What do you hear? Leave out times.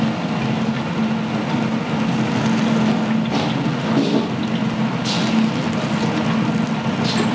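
Chicken pieces deep-frying in hot oil in a wok, sizzling hard, over a steady low hum.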